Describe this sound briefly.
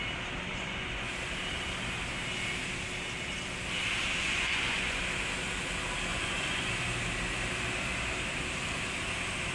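Forklift engine running steadily as the truck moves loaded pallets of cement bags.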